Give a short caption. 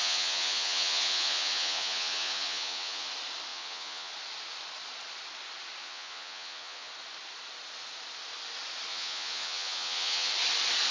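Heavy rain pouring steadily onto a street. The hiss of car tyres spraying through standing water swells and fades several times as cars pass.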